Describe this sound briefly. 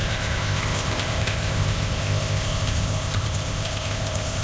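Polaris Ranger XP UTV engine running under load as it pulls a disc harrow through soil.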